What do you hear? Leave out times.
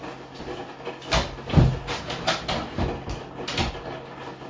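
Hotpoint NSWR843C washing machine in its main wash, the drum turning with water and laundry sloshing and thudding inside over a steady low hum.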